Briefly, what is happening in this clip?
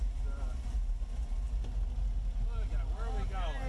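Small vintage Fiat's two-cylinder engine running, heard from inside the cabin as a steady low drone.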